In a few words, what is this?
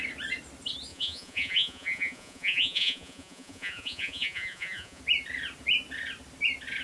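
bird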